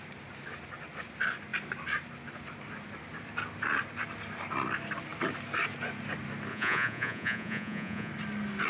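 A boxer and a husky panting and breathing hard in short, breathy bursts as they wrestle in play, the bursts louder in the second half.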